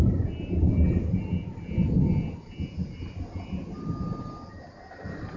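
Thunder from a close positive cloud-to-ground lightning strike: a loud low rumble for about three seconds that then fades away.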